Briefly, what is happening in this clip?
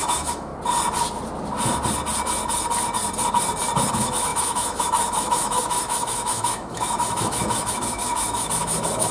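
Triumph Spitfire four-cylinder cast-iron head: a valve being hand-lapped into its seat with fine grinding paste, the suction-cup stick spun back and forth between the palms.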